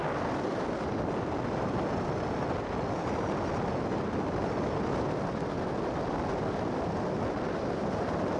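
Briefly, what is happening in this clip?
Motorcycle riding at speed.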